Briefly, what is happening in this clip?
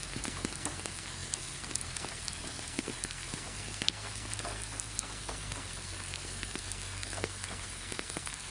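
Steady rain falling, with many separate drops ticking close by over an even hiss.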